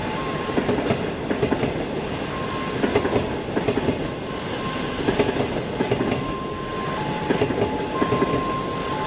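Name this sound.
passenger train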